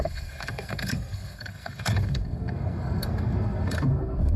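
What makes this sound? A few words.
car engine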